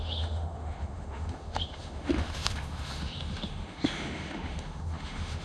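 Dogs crowding close for treats: a few faint, short, high-pitched squeaks and scattered sharp clicks over a steady low rumble.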